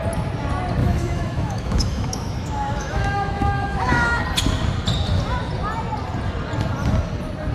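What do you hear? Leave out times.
Basketballs bouncing on a wooden court during a warm-up.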